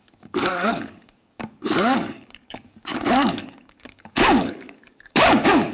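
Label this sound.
impact wrench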